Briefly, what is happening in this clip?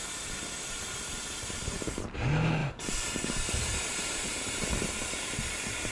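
Air blown by mouth through the valve of a plastic inflatable.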